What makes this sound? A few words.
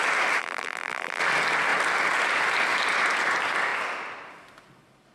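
audience applause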